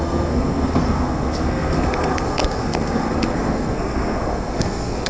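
Low, steady rumble of a departing Tobu 9000 series electric train receding down the line. A few sharp clicks come about halfway through and one near the end.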